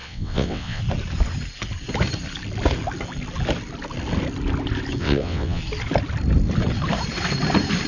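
Small boat on the water: wind on the microphone and water sounds against the hull, with scattered knocks and clicks throughout.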